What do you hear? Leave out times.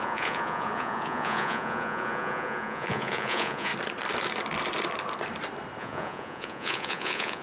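Cardboard packaging inserts and plastic wrapping being handled and lifted out of a box: continuous rustling, scraping and crinkling with irregular crackles and small knocks.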